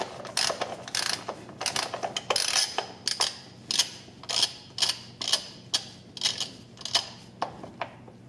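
Ratchet wrench with a 7/16-inch socket on an extension clicking in short back-and-forth strokes, about two a second, as it spins out an automatic transmission's drain plug.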